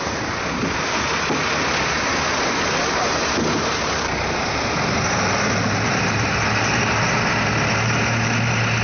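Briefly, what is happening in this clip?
Wind buffeting the microphone over rushing sea water and the drone of a sport-fishing boat's engine.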